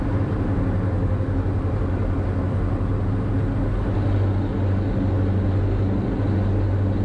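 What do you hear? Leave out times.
Steady drone of a Diamond DA42's twin engines and propellers inside the cockpit in cruise-descent, with a strong low hum under it.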